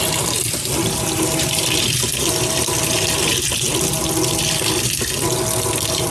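Whirlpool Cabrio top-load washer filling: a steady stream of water pours from the fill inlet into the tub onto a bulky quilt load, adding more water because the quilt floats and won't soak. There is a regular dip in the sound about every one and a half seconds.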